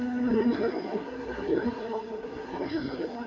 Sound effects > Vehicles
city tram
A tram driving by
transportation, tramway, vehicle, tram